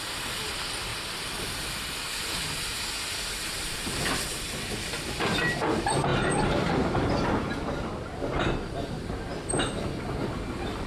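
Steam pannier tank locomotive hauling a goods train of GW wagons slowly past, steam hissing, then wheels and wagon couplings clanking and knocking as the wagons roll by; the knocks come irregularly, loudest about five and a half seconds in.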